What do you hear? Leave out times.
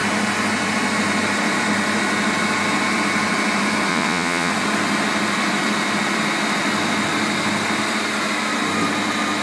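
MAHO MH 700 C CNC universal milling machine running under power: a steady mechanical hum with several steady whining tones, a few of which drop out or shift in pitch along the way.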